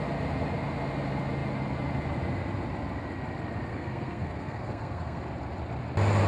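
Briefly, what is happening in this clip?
Tatra trial truck's diesel engine running, with scattered knocks and clatter over it for the first part.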